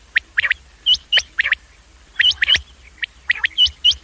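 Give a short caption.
Recorded common quail calls played as a hunting lure to draw in mature quail. Short, clipped calls come in quick clusters, over and over, over a steady low hum.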